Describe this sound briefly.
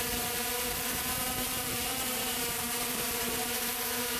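Walkera TALI H500 hexacopter's brushless motors and propellers whining steadily in low flight, heard close from the camera on the drone itself. The pitch wobbles briefly a few times.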